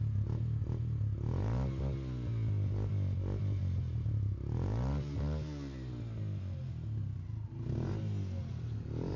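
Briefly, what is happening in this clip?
Yamaha YBR 125's single-cylinder four-stroke engine breathing through a Tiger TRI-700 stainless aftermarket exhaust, idling and free-revved over and over.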